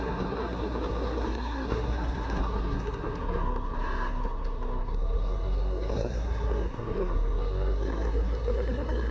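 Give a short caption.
Caterpillar 621 wheel tractor scraper's diesel engine running loud and steady as the scraper passes close by, laying fill from its loaded bowl. A high whine rises and falls over the engine drone.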